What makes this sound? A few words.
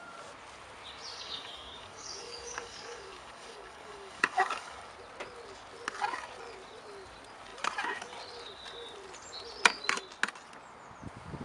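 cooking pot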